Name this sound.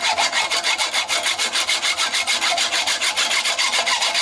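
metalworking tools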